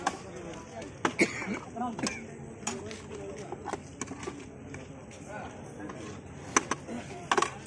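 Metal ladles and spoons knocking against steel cooking pots as food is served, a scatter of sharp clanks, louder ones about one and a half seconds in and twice near the end, over background talk.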